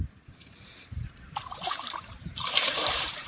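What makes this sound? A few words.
water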